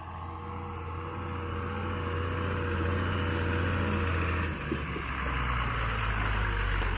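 A truck engine running close by in low gear on a rough dirt road. It grows louder over the first few seconds, its note steps down about halfway through, and it eases off near the end.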